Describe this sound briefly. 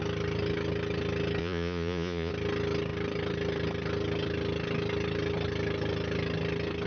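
Outrigger fishing boat's engine running steadily under way.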